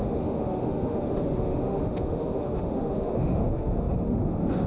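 Wind buffeting the microphone over choppy sea water, a steady heavy rush, with a few faint ticks in the middle.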